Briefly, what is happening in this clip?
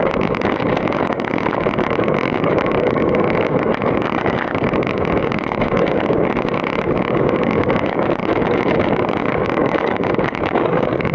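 Continuous rattle and clatter of a GT Force Carbon downhill mountain bike bouncing over a rocky dirt trail, with tyre noise and wind on the action camera's microphone blended into one loud, steady din.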